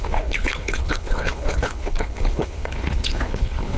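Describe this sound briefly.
Close-miked chewing and crunching of peanuts in a chili-oil sauce.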